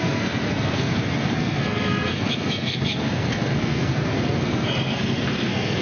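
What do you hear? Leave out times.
Heavy, slow city traffic: the steady rumble of many car, motorcycle, auto-rickshaw and bus engines running.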